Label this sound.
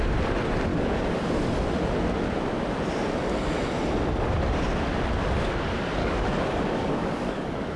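wind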